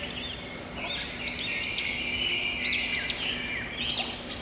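Birds chirping: short, high arched chirps that come in small clusters about once a second, over a steady high-pitched background chorus.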